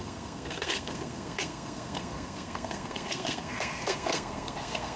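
Foam darts being pushed one by one into a plastic Nerf magazine clip: a string of short, irregular plastic clicks, several coming close together near the end.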